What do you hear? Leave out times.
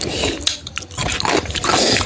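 Close-miked eating: a person chewing mouthfuls of rice and egg curry eaten by hand, with many short, irregular mouth clicks.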